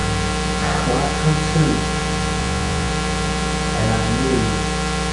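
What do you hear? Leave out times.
Steady electrical mains hum with many overtones, over faint, indistinct speech.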